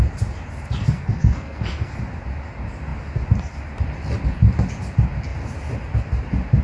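Soft, irregular thumps and scuffing on a woven rug as a puppy scampers and plays with a person's hand, with a few faint clicks.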